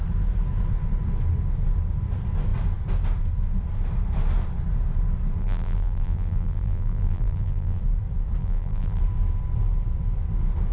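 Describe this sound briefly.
Subway train heard from inside the car while running between stations: a steady low rumble of wheels and running gear, with a faint steady whine above it.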